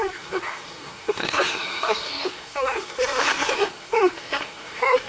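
Newborn Bernese Mountain Dog puppies squeaking and whimpering, with short high squeals that rise and fall, two or three a second, overlapping across the litter. There is a single faint click about one and a half seconds in.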